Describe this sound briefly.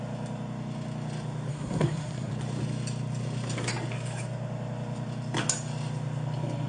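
Steady hum of an industrial sewing machine's motor running while the needle is still, with a few sharp clicks and clinks of scissors and small items handled on the table.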